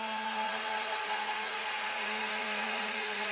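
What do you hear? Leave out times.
Electric motor and gear train of an RC truck running at a steady speed with a constant whine.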